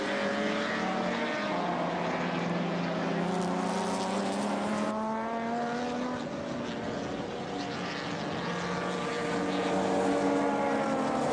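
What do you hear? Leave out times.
Several racing car engines running hard at once, their overlapping notes climbing and dropping in pitch as the cars accelerate, shift gears and pass by.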